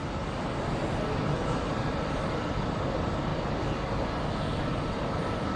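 A Sydney Trains V-set double-deck intercity electric train at the platform, giving off a steady mechanical hum and hiss with a faint steady high-pitched tone over it.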